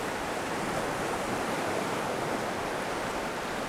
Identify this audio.
Soundscapes > Nature
Denmark - Ishøj Strand - Waves
My very first field recording. Taken in December 2025 at Ishøj Strand in Denmark.
denmark, sea, tascam